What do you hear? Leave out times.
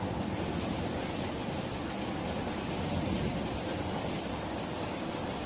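Heavy rain pouring steadily onto a paved yard.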